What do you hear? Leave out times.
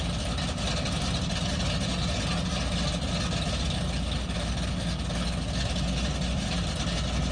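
Chevrolet Impala SS 5.7-litre LT1 V8 engines idling together with a steady low rumble.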